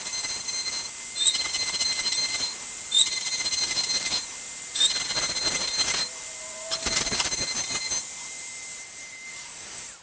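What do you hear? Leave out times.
Makita trim router on a CNC machine running a downcut bit through a cedar fence picket.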